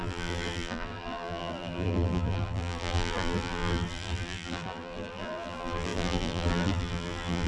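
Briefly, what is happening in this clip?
Wind buffeting a mountain bike's handlebar camera microphone while riding down dirt singletrack, with tyre noise on the dirt and the bike rattling over bumps.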